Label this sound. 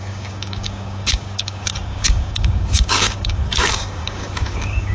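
campfire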